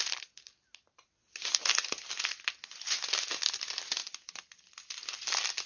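Small clear plastic bags of diamond painting resin drills crinkling as they are handled and flipped through one after another, in irregular crackling bursts with a short pause about half a second in.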